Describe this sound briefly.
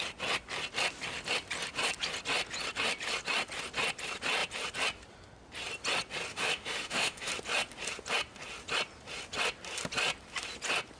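Hand saw cutting through a thin standing tree trunk.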